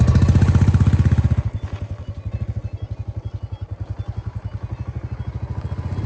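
Royal Enfield Classic motorcycle's single-cylinder engine running with a rapid, even thump. It is loudest for the first second and a half, settles to a steady idle, then builds again near the end as it is revved.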